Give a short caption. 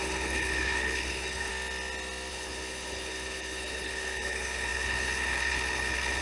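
A 2,000 W 48 V e-bike hub motor driving an old outboard's lower-unit gears and propeller, running in air with a steady electric and gear whine.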